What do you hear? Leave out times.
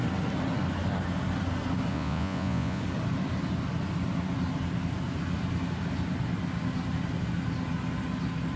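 Yanmar YH850 combine harvester running in the field while cutting rice, its diesel engine and threshing machinery giving a steady drone. It grows gradually fainter as the machine drives away.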